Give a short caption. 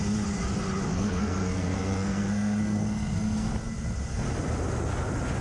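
Racing kart engine heard from onboard at race pace.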